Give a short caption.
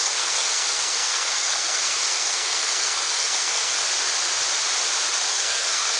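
Waterfall pouring onto rocks, with water rushing down over boulders below it: a loud, steady rush of water.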